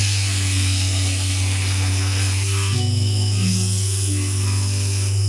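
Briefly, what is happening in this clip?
Electric buffing motor with a cloth polishing wheel switching on and running with a steady hum. A small metal part is held against the spinning wheel to polish it.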